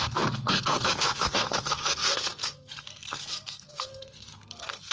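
A crinkly sheet of wrapping material being handled, rustled and crumpled by hand in quick crackling strokes. The rustling goes quieter a little over halfway through, then picks up again near the end.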